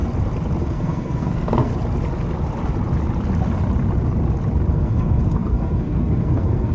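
Wind rumbling on the microphone over the steady wash of water around a drifting fishing boat, with one short sharp knock about one and a half seconds in.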